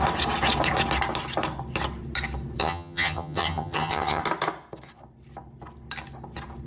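Metal spoon stirring a thick mixture of grated cheese and breadcrumbs in a ceramic bowl, scraping and clinking against the bowl in quick strokes, with a short lull about five seconds in.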